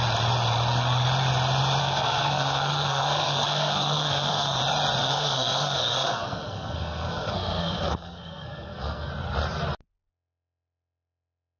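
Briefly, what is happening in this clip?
Diesel farm tractor engine at full throttle pulling a weight sled.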